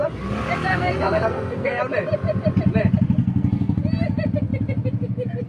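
An engine running with a steady low throb, coming in about half a second in and growing stronger, under people's voices.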